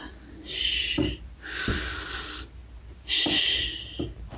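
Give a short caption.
A person making pretend sleep-breathing sounds for a sleeping doll.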